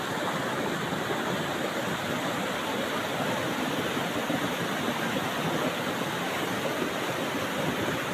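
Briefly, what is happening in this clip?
Muddy flash-flood torrent and debris flow rushing by: a loud, steady rush of water without a break.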